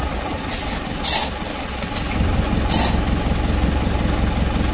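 Truck engine idling steadily, with a low rumble that grows louder about halfway through. Over it, three short slurps of noodles being sucked in with chopsticks, spaced about two seconds apart.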